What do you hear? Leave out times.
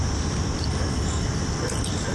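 Crisp bites and chewing of raw green mango slices, sharp crunches scattered irregularly throughout. A steady high insect drone and a few short bird chirps run underneath.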